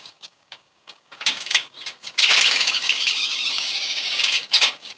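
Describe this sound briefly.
A cabin door with a metal security screen door being opened: handle clicks and handling.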